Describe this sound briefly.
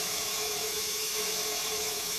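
A circular stone-cutting saw grinding through a block of nephrite jade: a loud, steady grinding hiss over a constant hum.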